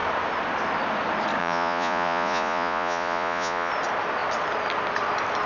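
Steady outdoor background hiss with scattered light clicks and crunches from a small dog's paws shifting on gravel, and a couple of faint high chirps.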